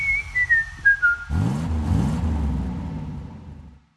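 End-of-video sound sting: a whistle-like tone held high, then stepping down in pitch. About one and a half seconds in it gives way to a few low rising sweeps like an engine revving, which fade out.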